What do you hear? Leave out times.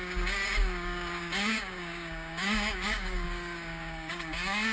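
Honda CR85 two-stroke dirt bike engine revving up and dropping back again and again through the gears, with wind rumbling on the helmet-mounted microphone.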